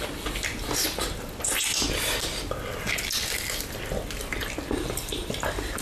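People eating with their hands: chewing and wet mouth smacks that come and go, the loudest about one and a half seconds in.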